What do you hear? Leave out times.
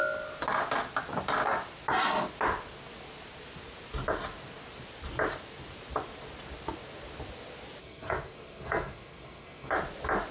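Kitchen knife chopping potatoes on a wooden cutting board.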